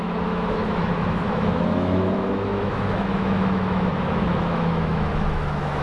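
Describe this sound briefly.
Lamborghini Gallardo V10 engine pulling away, its note rising as it speeds up, over city traffic noise.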